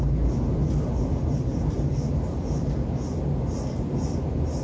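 Pencil lead scratching across drawing paper in short, even shading strokes, about two a second, as hair is shaded in.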